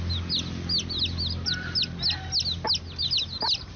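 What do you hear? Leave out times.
Baby chicks peeping continuously.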